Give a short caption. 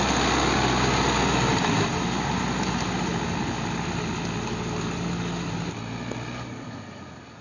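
Mahindra Arjun 555 DI tractor's four-cylinder diesel engine running steadily under load while it drives a rotavator through a flooded paddy field.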